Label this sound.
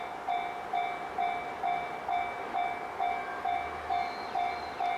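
crossing bell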